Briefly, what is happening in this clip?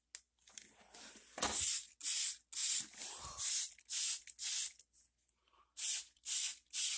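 Plastic trigger spray bottle misting water onto houseplants.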